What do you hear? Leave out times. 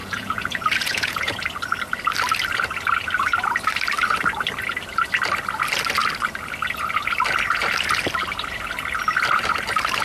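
A common starling bathing in a garden bird bath: a steady trickle of water with many short splashes scattered throughout as it dips and flicks water over itself with its wings.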